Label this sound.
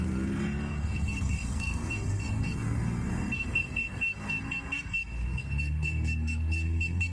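car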